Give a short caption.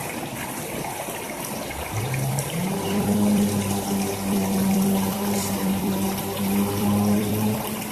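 Shallow mountain stream running steadily over rocks.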